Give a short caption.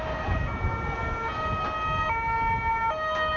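Vehicle sirens and horns: a horn-like tone steps through a series of held notes at changing pitches.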